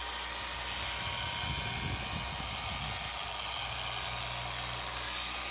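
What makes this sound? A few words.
polisher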